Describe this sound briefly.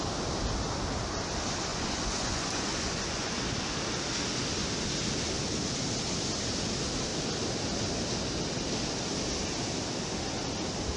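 Ocean surf washing onto a sandy beach: a steady rushing hiss that swells a few times as waves come in.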